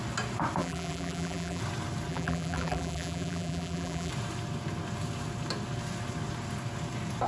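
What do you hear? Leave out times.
Meat and vegetables sizzling as they are stir-fried in a frying pan.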